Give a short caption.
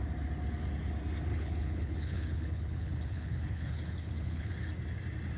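Double-stack intermodal freight train cars rolling past: a steady rumble and clatter of steel wheels on rail that grows gradually quieter. Faint high wheel squeal comes in at times.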